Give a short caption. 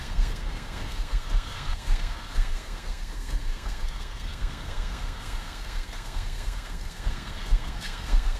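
Wind buffeting the microphone in a heavy, fluctuating rumble, over the hiss and splash of a windsurf board cutting through choppy sea water.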